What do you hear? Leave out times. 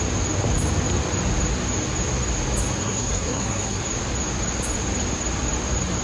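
Crickets trilling in a steady, high-pitched night chorus.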